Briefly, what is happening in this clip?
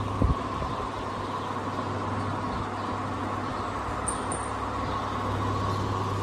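Steady electric fan hum from a shop-doorway air curtain.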